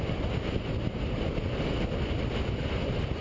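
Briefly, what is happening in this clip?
Sport bike engine accelerating.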